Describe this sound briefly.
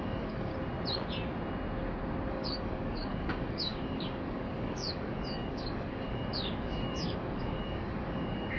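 Swinhoe's white-eyes calling: many short, thin, high chirps that slur downward, scattered through the whole stretch over steady low background noise.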